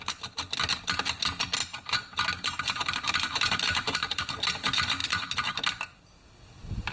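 Quick, dense run of dry clicking and rattling as hardened deposits are worked loose inside an old Pioneer Partner 500 chainsaw's fuel tank. It stops about six seconds in, and a soft low handling rumble follows near the end.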